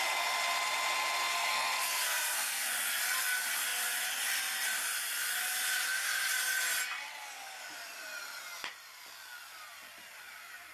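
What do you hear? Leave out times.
Handheld electric circular saw cutting through a piece of wood.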